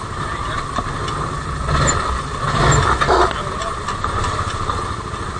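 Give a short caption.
Side-by-side UTV engine running at low speed while crawling over rocks.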